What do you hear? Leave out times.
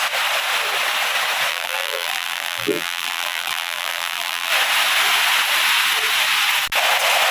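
Rain falling steadily, a continuous hiss of water.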